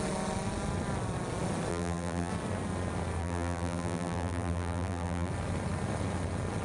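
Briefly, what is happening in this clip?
The XK Detect X380 quadcopter's electric motors and propellers whine steadily over a constant hiss, as picked up by the camera riding on the drone.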